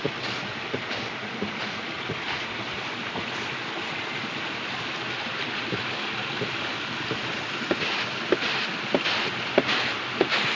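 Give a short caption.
Steady rushing of running water from a small hillside stream.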